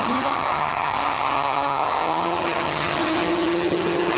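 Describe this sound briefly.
BMW E30 325's straight-six engine revving hard while drifting, its pitch climbing and dropping again and again, with tyres squealing and skidding on the asphalt.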